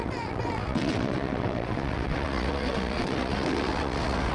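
Fireworks display: a sharp bang about a second in, over a steady background of noise. A run of short falling whistles at the start.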